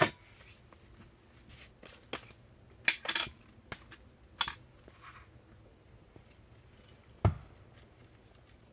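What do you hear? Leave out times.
Scattered clinks and knocks of objects being handled.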